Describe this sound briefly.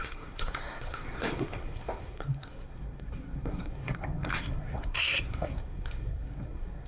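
Close-miked chewing and swallowing of instant ramen noodles, with scattered small clicks and knocks, and sips from a plastic cup.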